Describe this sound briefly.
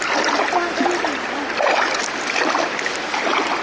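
Shallow river water splashing and sloshing around a child's feet as he wades over stones, with scattered small splashes over a faint steady wash of the stream.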